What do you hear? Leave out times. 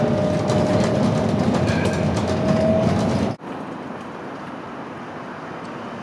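Riding inside a tram: a steady loud running rumble with a faint motor whine slowly falling in pitch.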